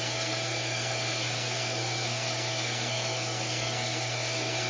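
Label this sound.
lathe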